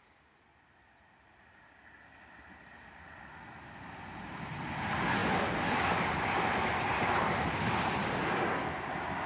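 Class 444 electric multiple unit passing through the station: the rush of the train on the rails builds over about five seconds, stays loud for several seconds, then eases slightly near the end.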